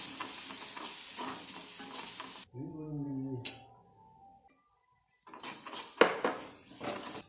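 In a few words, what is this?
frying food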